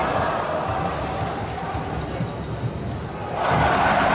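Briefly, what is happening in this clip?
Basketball dribbled on a hardwood court, repeated bounces over arena crowd noise.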